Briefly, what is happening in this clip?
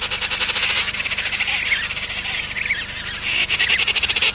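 Emperor penguin chick peeping.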